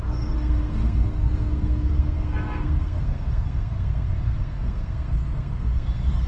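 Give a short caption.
Steady low rumble of vehicle and workshop noise.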